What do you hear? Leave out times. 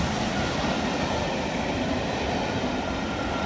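LNER Peppercorn A1 Pacific steam locomotive 60163 Tornado passing with a train.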